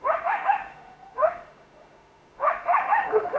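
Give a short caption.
Canine barking in short clusters of two to four barks.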